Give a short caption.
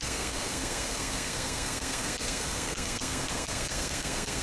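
Computer keyboard keystrokes clicking over steady hiss.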